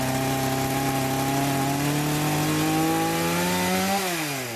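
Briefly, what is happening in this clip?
Chinese-made two-stroke chainsaw running: it idles with the pitch slowly climbing.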